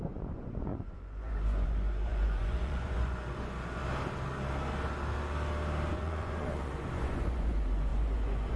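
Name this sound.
vehicle wind noise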